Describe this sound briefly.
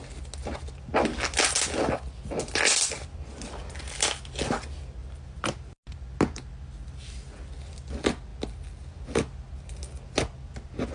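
Slime being squeezed, stretched and poked by hand, making irregular sharp crackles and pops over a steady low hum.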